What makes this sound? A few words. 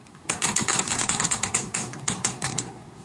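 Rubik's cube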